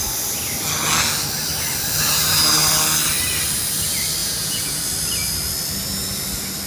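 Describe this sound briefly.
Small electric RC helicopter flying at a distance.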